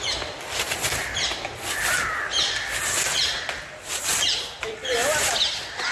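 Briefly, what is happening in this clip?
Birds calling repeatedly, many short calls spread through the whole stretch.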